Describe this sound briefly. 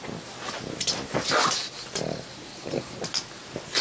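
A pug scratching and digging at a fabric dog bed, with rustling scrapes and a few short peeps.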